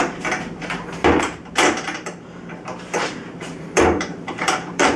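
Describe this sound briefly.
Wooden kitchen cabinet doors being opened and knocked shut by a toddler's hands.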